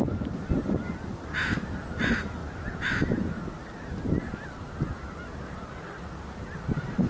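Geese calling: three short honks between about one and a half and three seconds in, and a fainter one near the end, over steady low background noise.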